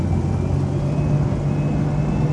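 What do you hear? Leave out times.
A vehicle's engine pulling up a rough, rocky dirt track, heard from inside the cab, with a steady low drone and frequent knocks and rattles from the body jolting over stones.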